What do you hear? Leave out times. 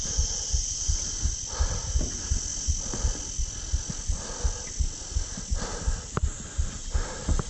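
A hiker's footsteps crunching on a rocky path and thudding up steps onto a timber deck, under a steady high buzz of insects.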